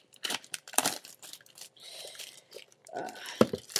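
Plastic wrapping crinkling and tearing in irregular bursts as it is pulled off a Sea-Monkeys tank kit by hand.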